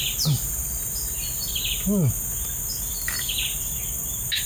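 Forest ambience: a steady high insect drone with birds repeating short falling notes. Two lower falling calls come about half a second and two seconds in, and a few sharp clicks come near the end.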